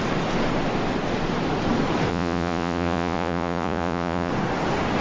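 Steady, even rushing ambient noise with no distinct events.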